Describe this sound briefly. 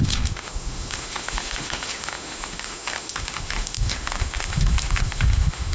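Aerosol spray paint can spraying black paint.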